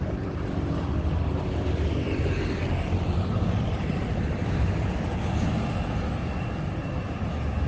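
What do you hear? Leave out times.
Road traffic passing close by: car and motorbike engines running as vehicles go by, over a continuous traffic hum that swells and fades with each pass.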